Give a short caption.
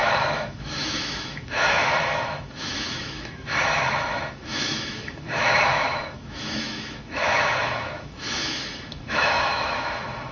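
A woman doing a quick, forceful breathing exercise.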